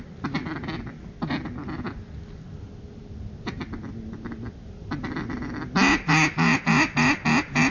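Mallard quacking: a few softer quacks, then a loud run of about eight evenly spaced quacks, about four a second, near the end.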